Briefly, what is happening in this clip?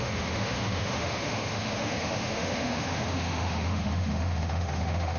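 First-generation Chevrolet Camaro SS's V8 idling through its exhaust as it rolls slowly by, a steady, deep, unbroken note.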